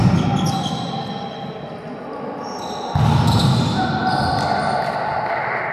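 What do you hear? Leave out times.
Volleyballs being struck and hitting the court floor, three sharp smacks that ring on in a large echoing sports hall.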